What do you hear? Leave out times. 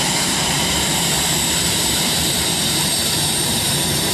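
Bell 430 helicopter's twin Rolls-Royce 250 turboshaft engines spooling up at startup.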